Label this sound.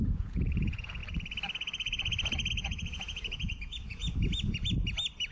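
bird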